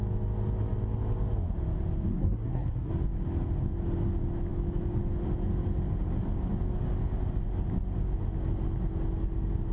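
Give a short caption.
2015 Mini John Cooper Works' turbocharged 2.0-litre four-cylinder engine heard from inside the cabin, accelerating flat out from a standstill.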